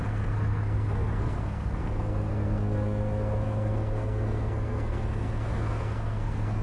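Datsun car heard from inside the cabin while cruising on the freeway: a steady low engine drone mixed with road and wind noise. A few higher steady tones join the drone about two seconds in.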